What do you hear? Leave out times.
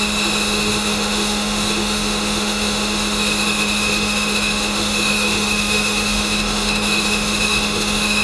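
The 35-year-old Suburban RV propane furnace running, its blower giving a steady hum with a high whine over it, horribly noisy.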